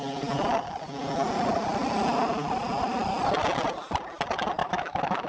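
Electric drill running steadily at one pitch, its bit boring a hole through a Magic 8 Ball to drain the liquid inside. A sharp knock comes a little over three and a half seconds in, followed by a few clicks.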